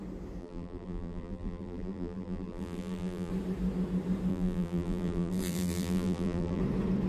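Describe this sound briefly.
WDG-3A diesel locomotive with its ALCO 16-cylinder engine running into the station and passing close by, its low steady engine note growing much louder as it nears.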